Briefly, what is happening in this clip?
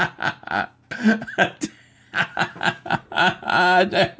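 A man laughing in several bouts of quick, pulsing chuckles, with two short pauses between them.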